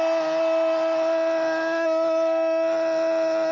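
A single long note held at one steady pitch with a stack of overtones, sounding without a break.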